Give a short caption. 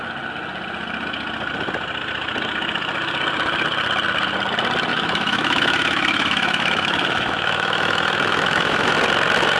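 Motorcycle engine running while riding, its pitch rising and falling through the bends.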